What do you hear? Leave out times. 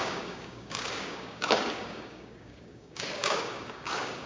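Daisy Model 499 spring-air BB guns firing on a match firing line: about seven separate shots at uneven intervals, each a sharp pop that echoes briefly through a large hall.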